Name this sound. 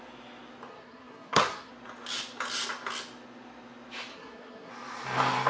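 waffle maker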